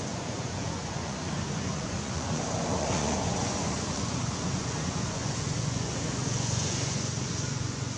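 Steady rumble and hiss of road traffic, swelling slightly twice as vehicles pass.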